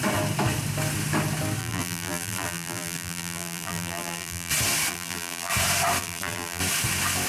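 Chopped onion, curry leaves and ginger-garlic paste sizzling in hot oil in a non-stick frying pan, with a spatula scraping and stirring them around the pan in quick repeated strokes.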